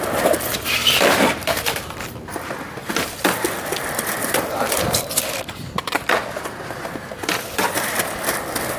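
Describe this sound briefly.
Skateboard on concrete: about a dozen sharp wooden clacks of the board popping and slapping down.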